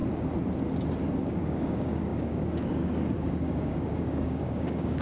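Passenger airliner cabin noise in flight: a steady, even rumble of engines and rushing air, deep and unbroken.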